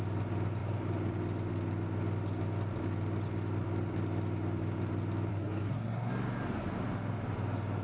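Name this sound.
generator engine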